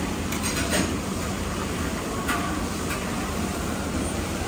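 Steady din of a busy restaurant dining room, a low rumble of ventilation and distant hubbub, with a few light clinks of a metal soup ladle against a stainless pan and bowl.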